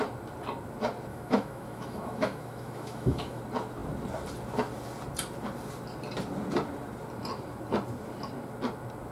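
Close-miked mouth sounds of chewing: irregular sharp clicks and smacks, roughly two a second, over a low steady hum.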